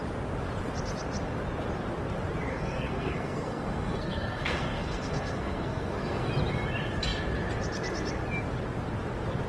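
Open-air ambience: a steady low background rumble with small birds chirping now and then in short quick runs of notes, and a couple of sharp ticks about halfway through.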